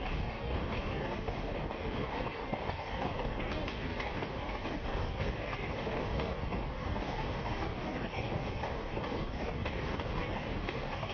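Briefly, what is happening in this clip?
Train rolling along the track, heard from aboard: a steady, loud rumble and clatter of wheels on rail.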